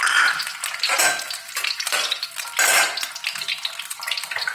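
Eggs frying in hot oil in an aluminium wok, a steady sizzle, with four sharp taps about a second apart as another egg is cracked and broken open over the pan.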